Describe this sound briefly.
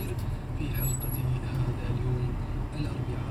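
Steady low rumble of a car's engine and road noise heard from inside the cabin while moving in slow traffic.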